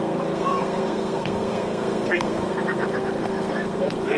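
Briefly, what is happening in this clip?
Outdoor football practice ambience: distant shouts and voices of players and coaches over a steady low hum. Scattered sharp knocks and claps stand out a few times.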